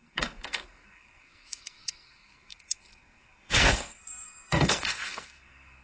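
A door latch clicks and the door opens with a few knocks. About three seconds later a single loud handgun shot rings out, followed a second later by a second, longer run of heavy impacts.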